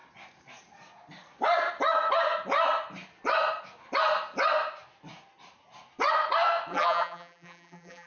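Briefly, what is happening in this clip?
Small dog barking excitedly in several bursts of rapid, high yapping barks, with quieter stretches between.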